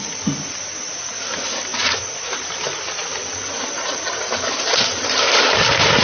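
Insects chirring in a steady high-pitched pulse, about three pulses a second. A sharp click comes about four and a half seconds in, followed by a couple of seconds of rustling and knocks.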